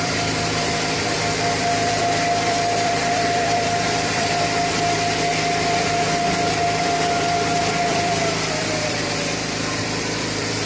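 Quilting production line machinery, its rollers and drive motors running with a steady hum and a whine as fabric feeds through. Near the end the whine falls in pitch and the hum cuts off.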